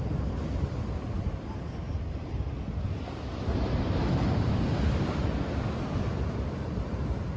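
Ocean waves washing and breaking against a rock breakwater, swelling to a louder crash about four and a half seconds in as a wave surges over the rocks, with wind rumbling on the microphone.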